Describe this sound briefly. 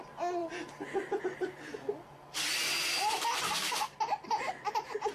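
A baby laughing in short bursts between two spells of a loud, steady whirring hiss.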